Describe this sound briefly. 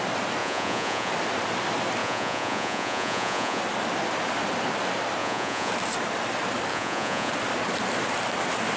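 Steady rushing noise with no clear pitch.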